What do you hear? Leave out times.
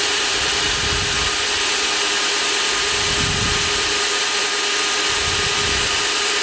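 Cordless drill running steadily at speed, its small diamond-coated ceramic core bit grinding dry into marble tile.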